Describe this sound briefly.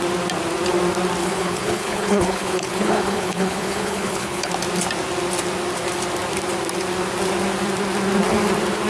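Swarm of wasps buzzing close by, a steady droning hum whose pitch wavers slightly.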